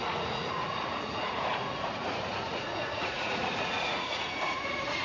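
Jet noise of a Kawasaki C-1 military transport flying a low pass, its two JT8D turbofan engines running with a steady roar and a high whine that slowly falls in pitch in the second half.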